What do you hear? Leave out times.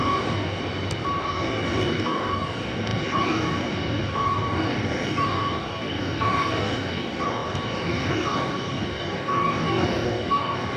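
Level-crossing warning signal beeping in a steady repeating pattern over the rolling rumble and rattle of a freight train of double-stacked container wellcars passing through the crossing.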